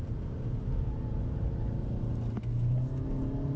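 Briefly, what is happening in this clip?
Hyundai i20's four-cylinder engine heard from inside the cabin as the car is driven around a track, its revs climbing and dropping back several times, over a steady low rumble of tyres and road.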